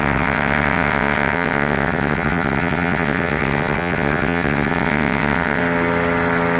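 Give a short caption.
Multirotor drone's motors and propellers humming steadily in flight, several pitches layered together, the pitch dipping and climbing back a few times as the drone changes speed or direction.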